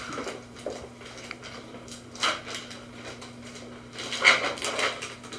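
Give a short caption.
A steady low electrical hum, with scattered soft clicks and rustles of handling.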